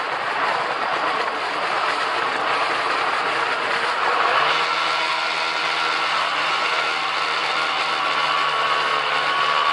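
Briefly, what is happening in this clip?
Snowmobile engine running under way.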